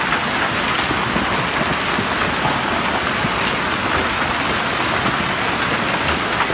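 Hailstorm: hailstones and rain pelting a paved street, a loud, steady hiss thick with tiny ticks of impacts.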